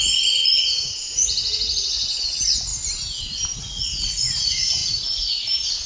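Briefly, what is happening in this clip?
Woodland birdsong.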